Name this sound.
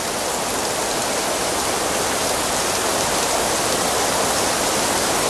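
ambient noise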